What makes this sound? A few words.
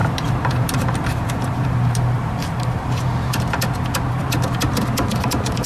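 cable connectors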